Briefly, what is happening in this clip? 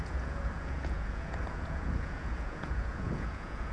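Steady low rumble on a covered, handheld action camera's microphone, with a few faint clicks and rubs as the camera shifts against whatever is covering it.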